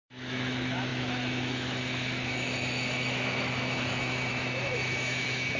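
Beach ambience: a steady even hiss of small surf washing on the shore, distant voices of people, and a constant low mechanical hum.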